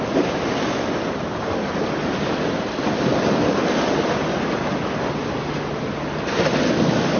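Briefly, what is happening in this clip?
Waves and wash on the water, with wind buffeting the microphone.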